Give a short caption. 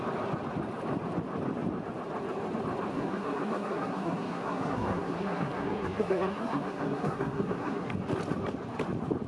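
A ride-on miniature railway train running along narrow-gauge track, a steady motor and running noise with occasional faint clicks from the wheels on the rails.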